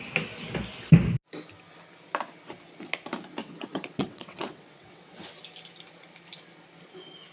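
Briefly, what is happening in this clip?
Plastic caster wheels being pressed and snapped into the sockets of a plastic battery-cabinet base, with the hard plastic parts handled.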